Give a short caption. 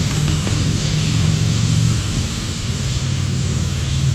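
Birds chirping in short, repeated calls over quiet river ambience.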